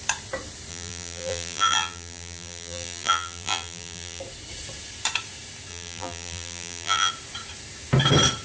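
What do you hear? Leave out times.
Wooden spoon stirring vegetables frying in a stainless steel pot over a steady sizzle, with scattered knocks of the spoon against the pot.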